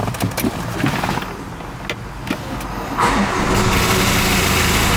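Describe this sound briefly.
A few sharp clicks and knocks.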